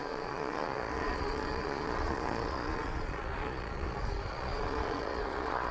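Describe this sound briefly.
Makita 36 V (two 18 V batteries) brushless couple-shaft power head driving a paddle sweep attachment, its rubber paddles spinning through wet grass and flinging out gravel: a steady motor whine over a rough sweeping noise.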